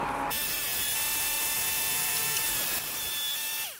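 Battery-powered electric logging winch motor running with a steady buzzing whine. Near the end it winds down, its pitch falling as it stops.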